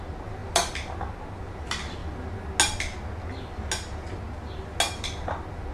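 A serving spoon stirring a chickpea salad in a glass bowl, clinking sharply against the glass about nine times at an uneven pace, with a soft squish of the mix between knocks. A steady low hum runs underneath.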